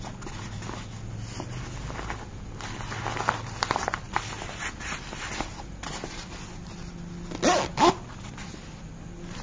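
Zip on a nylon waist bag being worked and the bag handled: faint scratchy rustling with small clicks, then two short, louder zip rasps close together near the end.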